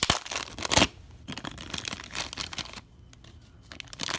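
Clear plastic packaging bag crinkling and rustling as a Beyblade layer is worked out of it by hand, with sharp crackles in the first second and a half. The rustling is quieter after that and crinkles again near the end.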